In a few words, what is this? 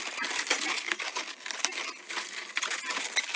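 balloon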